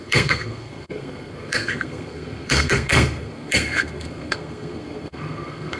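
A series of sharp clicks and knocks at irregular intervals, about eight in the first four seconds, some in quick pairs, then they stop.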